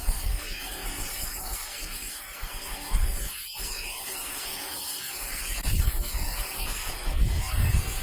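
Steady hiss of the water jet from a Ryobi 1600 psi electric pressure washer's turbo nozzle spraying onto asphalt roof shingles, with a few low rumbles, the loudest in the last third.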